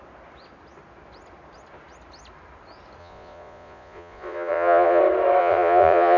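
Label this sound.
train whistle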